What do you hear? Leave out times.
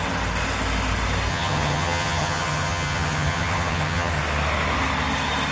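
Siemens Desiro diesel multiple unit running close by.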